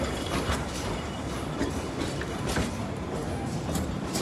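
Narrow-gauge railway carriages rolling slowly past, with a steady rumble and scattered sharp clicks from the wheels on the track. The loudest click comes near the end.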